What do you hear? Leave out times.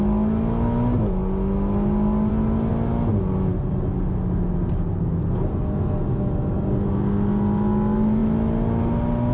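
Ferrari GTC4Lusso T's 3.9-litre twin-turbo V8, heard from inside the cabin. It cruises at a steady note over road and tyre noise.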